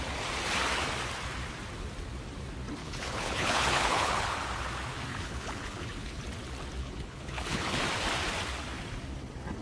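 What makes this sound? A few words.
waves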